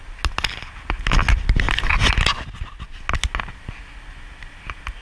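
Lightsaber blades striking each other in a duel: a quick run of sharp clacks for a couple of seconds, then a few more strikes about three seconds in.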